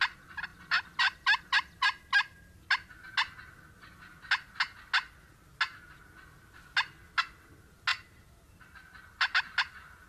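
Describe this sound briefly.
Turkey cutting.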